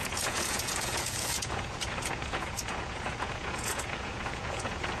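Light, steady patter of water drops landing on surfaces, with scattered sharp ticks over a low rumble.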